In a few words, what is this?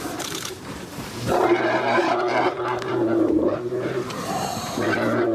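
elephant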